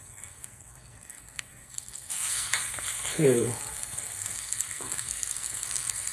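Raw chicken thighs sizzling in a smoking-hot cast iron pan, a steady high hiss. The sizzle jumps louder about two seconds in as a second thigh goes into the pan.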